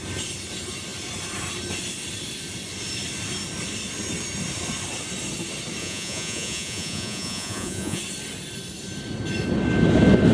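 Hopper cars of a Canadian Pacific coal train rolling past with a steady rumble and high, thin wheel squeal. Near the end the last car goes by, the squeal drops away, and a louder low rushing sound takes over.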